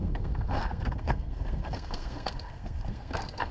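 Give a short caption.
Mountain bike rattling down a rocky trail: tyres crunching over loose stones and the bike clattering with each jolt, over a steady low wind rumble on the microphone.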